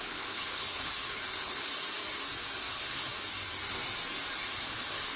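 Handheld hair dryer blowing steadily while a round bristle brush is pulled back through short hair, with a brief high swish about once a second as the brush passes.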